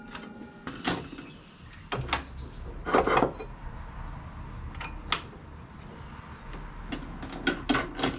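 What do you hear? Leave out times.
Scattered knocks and clicks of aluminum T-track being handled against a miter saw's fence.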